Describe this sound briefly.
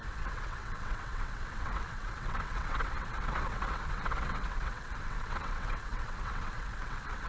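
Car driving slowly on a gravel road, heard from inside the cabin: a steady engine and tyre rumble with a constant higher-pitched hum over it.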